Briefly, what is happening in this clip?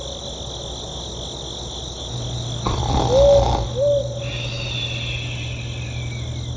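Night ambience of crickets chirping steadily.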